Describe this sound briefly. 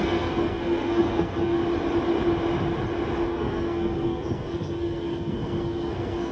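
Boeing 747-400 airliner's jet engines during the landing rollout on the runway.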